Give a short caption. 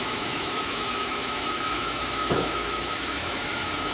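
15-year-old Carpathian SMSA 110 semi-automatic horizontal band sawmill running steadily, a loud even hiss from the saw.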